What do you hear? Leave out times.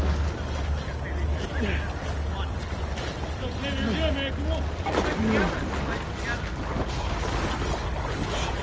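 Muddy water sloshing as a soldier crawls through a flooded trench, over a steady low rumble of wind on the microphone, with scattered distant shouts of encouragement.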